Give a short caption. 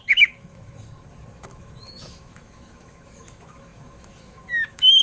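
Oriental magpie-robin (kacer poci) singing two loud phrases of quick, sharply falling whistled notes.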